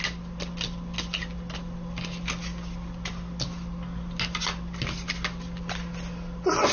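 Tarot cards being picked up off a wooden table: light clicks and taps of card on card and card on wood, over a steady low hum. Near the end comes one loud, short human sneeze.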